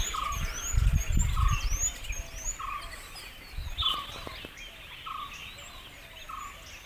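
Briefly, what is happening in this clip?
Forest ambience of birds chirping.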